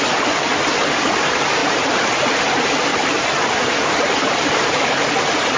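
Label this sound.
water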